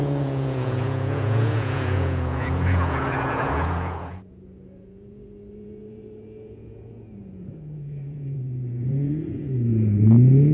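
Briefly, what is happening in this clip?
Rally car engine revving hard on a snow stage, its pitch climbing and dropping repeatedly with gear changes and throttle lifts.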